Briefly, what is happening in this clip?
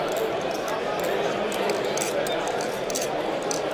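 Steady crowd chatter in a large hall. Over it, flurries of sharp metallic clicks come from a balisong (butterfly knife) being flipped close by, as its handles and latch knock together.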